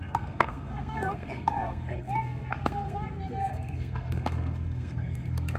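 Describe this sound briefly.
Pickleball paddles striking the hard plastic ball back and forth in a long rally.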